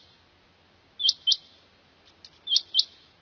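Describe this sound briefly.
Quail (batair) calling.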